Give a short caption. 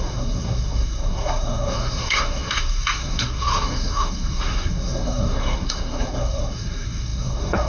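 Dishes being washed by hand in a plastic basin of water: scrubbing and splashing, with a few sharp clinks of plates knocking together.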